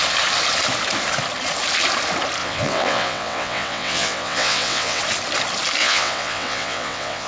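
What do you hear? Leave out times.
River water flowing steadily, broken by water splashing several times as water is thrown from a bucket and an elephant sprays water from its trunk.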